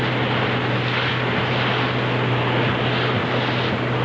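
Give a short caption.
Steady drone of a rigid inflatable boat's motor running under way, over a constant rush of wind and water with occasional slaps of spray against the hull.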